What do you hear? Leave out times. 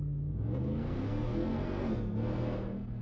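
2021 Ram 1500 TRX's supercharged 6.2-litre Hemi V8 under load while driving.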